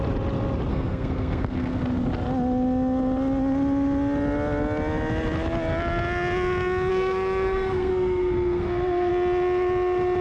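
Sport motorcycle engine heard from an onboard camera while lapping a track. Its note dips briefly about one and a half to two and a half seconds in, then rises steadily for several seconds as the bike accelerates out of a turn, and levels off near the end. Wind rushes over the microphone throughout.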